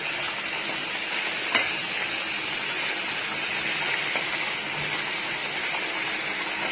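Marinated chicken pieces sizzling and bubbling steadily in butter and oil in a kadai on medium flame, the pieces simmering in their own juices as they cook through, with one faint tick about one and a half seconds in.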